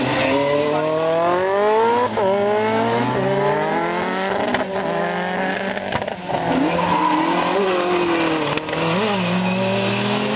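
Rally cars' engines revving hard under acceleration, more than one car at once. The engine note climbs, falls back at an upshift about one and a half seconds in, and climbs again.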